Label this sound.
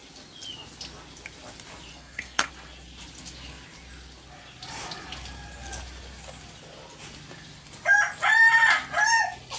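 rooster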